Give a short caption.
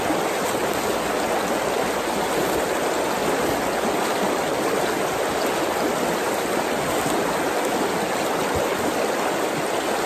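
Shallow river running steadily, a constant even rush of flowing water.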